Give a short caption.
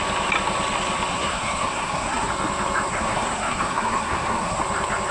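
Steam locomotive hauling its train in the distance: faint, irregular chuffing and clanks over a steady hum and hiss, with a few sharp clicks.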